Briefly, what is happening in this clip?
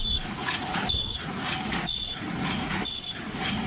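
Open-cam paper cup forming machine running at 70 cups a minute on 12 oz cups.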